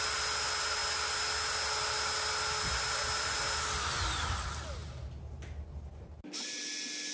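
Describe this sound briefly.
Cordless drill with a 3.2 mm bit running steadily as it reams out the slotted screw holes of a plastic roller-lever micro switch.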